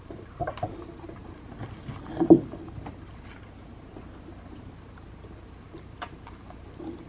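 A carving knife whittling basswood: scattered short cuts and scrapes of the blade through the wood, the loudest about two and a half seconds in, and a sharp click about six seconds in.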